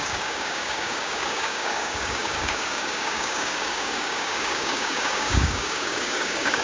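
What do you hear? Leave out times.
Steady rush of the Spumoasa mountain waterfall, an even hiss of falling water.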